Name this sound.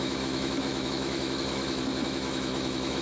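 chainsaw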